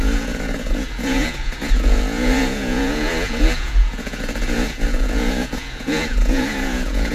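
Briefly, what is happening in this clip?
KTM off-road motorcycle engine, heard close from the bike, revving up and falling back again and again as it is ridden hard along a rough woods trail, with clattering knocks from the bike over the ground and a constant deep rumble on the microphone.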